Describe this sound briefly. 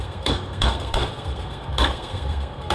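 Irregular sharp metallic clicks and clinks of a 68RFE automatic transmission's steel clutch plates, pressure plate and snap ring being handled and seated in the clutch drum by hand.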